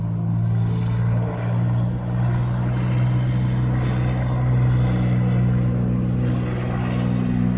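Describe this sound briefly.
Cessna 182T's six-cylinder piston engine and propeller running steadily, a drone that grows gradually louder.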